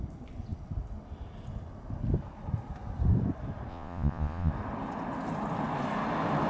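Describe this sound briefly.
A Toyota RAV4 SUV driving past on the road.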